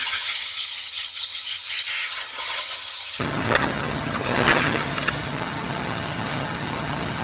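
A steady hiss lasting about three seconds that cuts off abruptly, followed by workshop background with a few light clicks.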